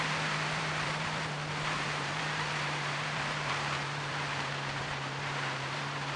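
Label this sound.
vehicle engine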